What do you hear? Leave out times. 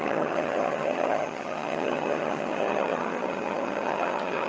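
Helicopter flying overhead: a steady noise of its engine and rotor.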